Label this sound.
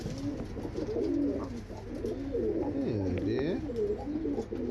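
pigeon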